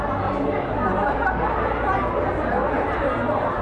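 Indistinct chatter of many people talking at once in a crowded hall, with no single voice standing out, and a couple of brief knocks a little over a second in.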